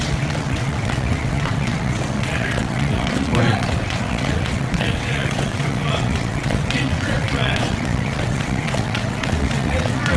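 Jump rope slapping a rubber gym floor in a steady rhythm of quick clicks, over the steady low hum of a large drum fan.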